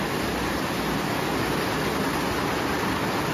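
Marx tinplate O gauge train running on metal track: a steady, even noise of the wheels rolling and the locomotive's motor.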